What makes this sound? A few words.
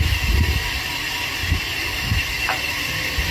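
wooden blocks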